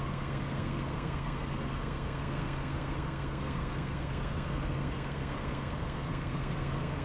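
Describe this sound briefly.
Light helicopter in cruising flight, heard from inside the cabin: the engine and rotors make a steady low hum over a constant rush of noise, unchanging throughout.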